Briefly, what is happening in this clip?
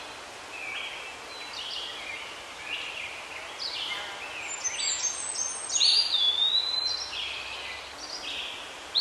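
Songbirds singing and chirping.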